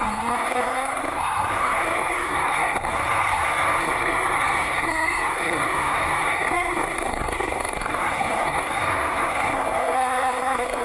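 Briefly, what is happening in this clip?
Honda CBR1000RR sport bike's inline-four engine at full race pace, heard from on board. Its revs climb hard through the gears and drop sharply under braking and downshifts several times.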